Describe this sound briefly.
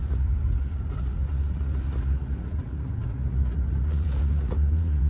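Low engine drone and tyre rumble heard inside the cabin of a Mahindra Scorpio N driving on a rough dirt track, with a few faint knocks.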